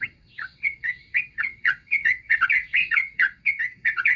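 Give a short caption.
Caged yellow-vented bulbul (trucukan) singing in rapid runs of short chirped notes, in two long loud bursts.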